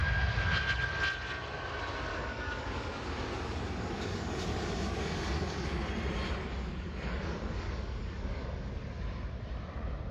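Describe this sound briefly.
Boeing 777 twin-engine widebody airliner taking off, its jet engines at takeoff thrust growing steadily louder as it rolls and lifts off.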